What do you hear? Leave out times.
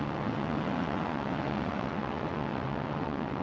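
City street traffic: a steady wash of tyre and engine noise that swells as vehicles pass.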